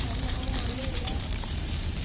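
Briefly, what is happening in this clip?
Doe rabbit chewing fresh green leaves close to the microphone: a run of small crisp clicks and soft rustles.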